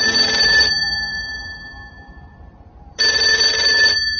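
An old-style telephone bell ringing twice. Each ring lasts about a second and trails off; the second starts about three seconds in.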